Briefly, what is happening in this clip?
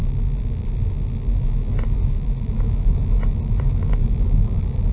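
Car driving along a rough single-track lane, heard from inside the cabin: a steady low rumble of engine and tyres.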